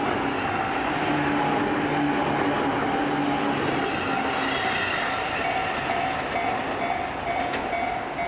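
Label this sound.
level crossing bell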